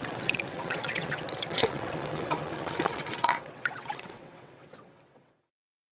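Sea water lapping and splashing, with small trickling drips, fading out about four and a half seconds in.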